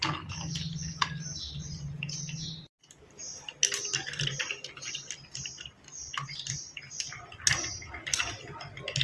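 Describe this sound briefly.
Close-up art-making sounds: a run of light taps, clicks and short scratchy strokes of painting tools on paper and palette.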